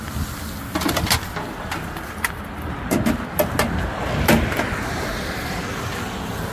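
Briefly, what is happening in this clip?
Steady low rumble of wind buffeting the microphone, with a few sharp clicks.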